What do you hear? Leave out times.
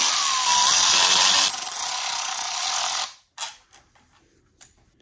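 Cordless electric ratchet running as it spins out the bolts of the MultiAir actuator brick on a Fiat 1.4 MultiAir cylinder head.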